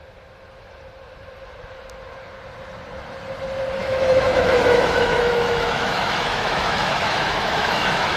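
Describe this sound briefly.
Passenger train passing at speed.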